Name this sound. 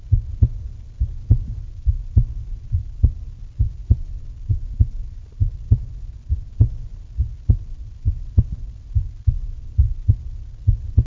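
rhythmic thumping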